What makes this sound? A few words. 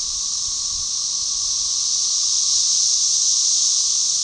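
cicada chorus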